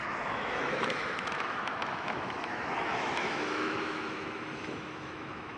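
Four jet engines of a Boeing 747 at takeoff thrust as the airliner climbs away: a broad, steady rush of engine noise that swells about half a second in and again around two and a half seconds in, then eases near the end.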